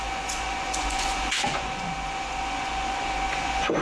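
Steady whirring hum with a constant thin whine from running workshop machinery, with a sharp click about one and a half seconds in and a metallic tap near the end as a screwdriver prods aluminium chips on a freshly milled aluminium plate.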